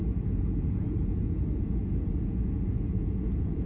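Cabin noise of a Boeing 737-800 on approach, heard inside the cabin: its CFM56-7B engines and the airflow past the fuselage make a steady low rumble.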